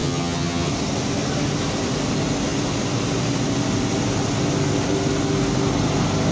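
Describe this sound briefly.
Paper core polishing and grinding machine running.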